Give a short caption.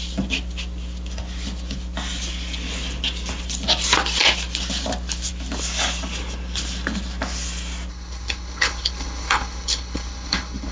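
A sheet of printer paper being folded and creased by hand: soft rustling and sliding with scattered short crackles and taps as the folds are pressed flat.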